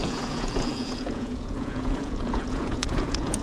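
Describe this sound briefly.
Mountain bike being ridden over gravel and dirt trail: tyres rumbling and crunching, with the bike rattling and clicking over bumps and wind buffeting the microphone. A thin high whine comes and goes.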